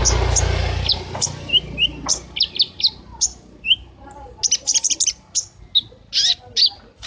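Caged kolibri ninja sunbird singing hard: rapid clusters of sharp, high chirps and short trills. A low rumble sits under the first second or so and then fades.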